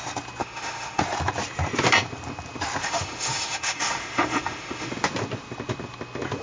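Clear plastic blister pack and card backing of a packaged action figure being handled and turned over in the hands: scattered crinkles and clicks, the sharpest about two seconds in, growing sparser toward the end.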